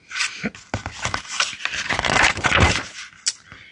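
A page of a picture book being turned by hand: paper rustling and sliding for about three seconds, loudest shortly before it stops.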